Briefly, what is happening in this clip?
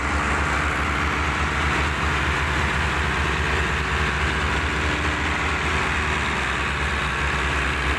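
Diesel tractor engines, a Ford in the lead, running steadily under load as the chained tractors haul a heavily loaded trolley.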